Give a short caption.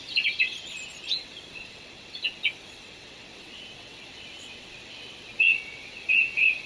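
Birds chirping in short groups of a few quick high notes.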